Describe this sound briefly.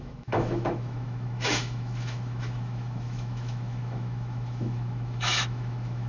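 Break-room counter and sink activity over a steady low hum.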